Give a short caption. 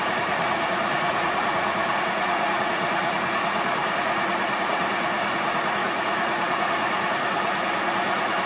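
Knee mill running with a steady even hum from its motor and spindle, as a fluted cutter works a row of holes in square steel tubing clamped in the milling vise.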